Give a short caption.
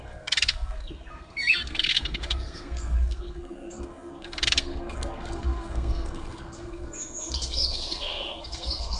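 Birds chirping and squawking in short, scattered calls, about a dozen spread through, some sliding in pitch, over a steady low rumble.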